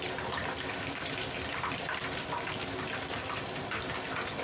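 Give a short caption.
Shrimp tempura deep-frying in a shallow pan of oil.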